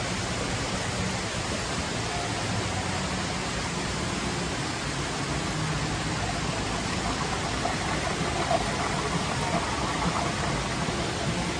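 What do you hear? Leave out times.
Steady rush of running water from the fountains and rock-pool water features of an indoor conservatory garden.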